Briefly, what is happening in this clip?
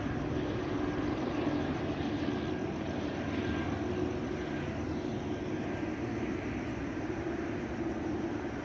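Aircraft engine drone overhead: a steady, unbroken hum.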